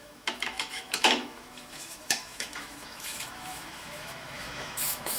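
Metal clinks and knocks of hands working the lathe's tool post and compound, then short hissing sprays from an aerosol can of cutting oil, about three seconds in and again near the end.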